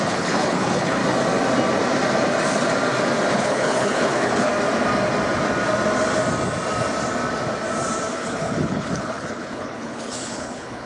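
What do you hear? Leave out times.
Loco-hauled passenger train of Mark 3 coaches rolling past at speed.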